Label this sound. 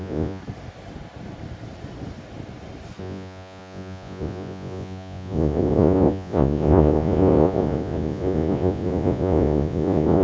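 truck engine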